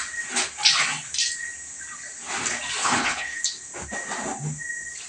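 Clothes being hand-washed in a plastic bucket: wet cloth lifted, squeezed and sloshed, with water splashing back into the bucket in irregular splashes.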